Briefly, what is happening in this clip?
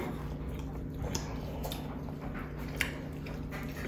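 Scattered light clinks and taps of eating utensils against bowls and plates at a meal.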